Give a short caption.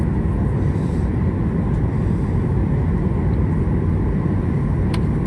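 Steady cabin noise inside a Boeing 737 MAX 8 in flight on descent: the even, low rush of airflow and CFM LEAP-1B engines, with a faint high steady whine above it.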